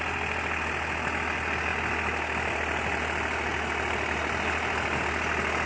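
Deutz-Fahr Agromaxx 50 hp tractor's 3000 cc diesel engine running steadily while it pulls a rotavator through a field, with a low even hum.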